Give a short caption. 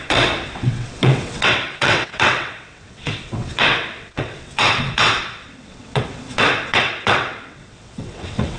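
Mallet tapping a cocobolo rosewood frame to seat its joints during assembly: many sharp wooden knocks, often in quick runs of several taps, with short pauses between runs.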